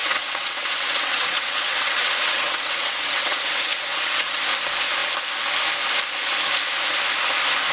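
Shredded cabbage frying in hot oil in a pot: a steady sizzle with faint crackles, stirred with a wooden spoon.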